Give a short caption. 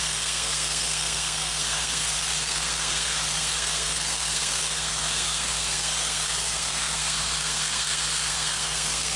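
Wet abrasive (Dustless) media-blaster nozzle spraying continuously onto asphalt: a loud, steady hiss with a low steady hum underneath.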